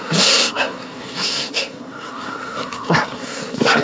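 A man breathing hard close to the microphone: several loud, noisy breaths, each about half a second to a second apart.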